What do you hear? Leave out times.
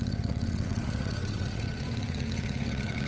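BMW 335i's inline-six engine idling steadily.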